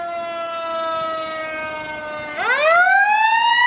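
Fire engine siren wailing: its pitch sinks slowly, then nearly two and a half seconds in it climbs quickly back up and gets louder.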